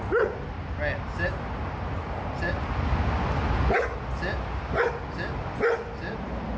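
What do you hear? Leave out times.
A dog barking in short, sharp barks: a single bark.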